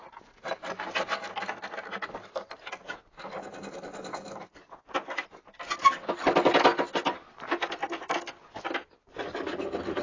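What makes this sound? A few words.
socket wrench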